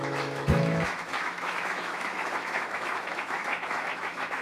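Audience applauding. The last acoustic guitar chord rings under the clapping and stops about a second in.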